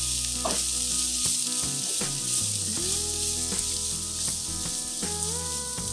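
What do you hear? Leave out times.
Vegetables frying in olive oil in a pan, with a steady sizzle while they are stirred.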